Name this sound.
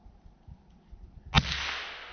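gunshot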